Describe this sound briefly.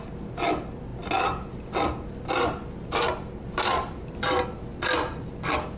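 Handheld manual can opener cranked around the lid of a steel food can.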